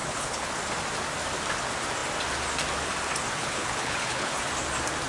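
Steady outdoor hiss with scattered faint ticks and a few brief high chirps.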